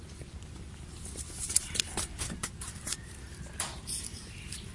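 Goat kids suckling at their mother's udder: an irregular run of wet smacking and sucking clicks that starts a second or two in.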